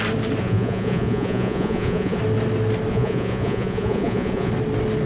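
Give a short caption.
Diesel engine of an M62 locomotive running steadily under load with a steady droning tone, heard in the cab of a heavy freight train rolling along the track.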